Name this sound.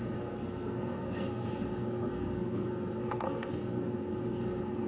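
hum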